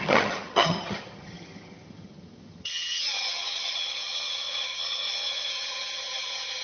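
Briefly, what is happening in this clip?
Metalworking on steel.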